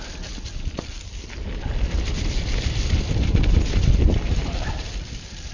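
Bicycle tyres rolling through wet mud and puddles on a trail, with wind buffeting the action camera's unshielded built-in microphones, building to its loudest about two thirds of the way through. A single sharp click about half a second in.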